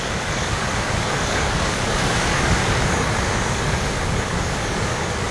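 Ocean surf breaking and washing over shoreline rocks, a steady rush that swells a little about halfway through. A low wind rumble on the microphone runs under it.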